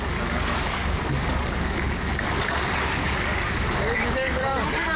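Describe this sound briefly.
An outrigger fishing boat's engine running with a steady low drone, wind buffeting the microphone and water washing against the hull.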